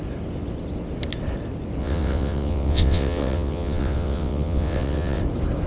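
Wind rumbling on the camera microphone and tyre noise from a bicycle in motion, growing louder about two seconds in, with two sharp double clicks along the way.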